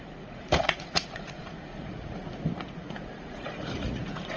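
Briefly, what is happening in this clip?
A freshly caught fish put down on rock.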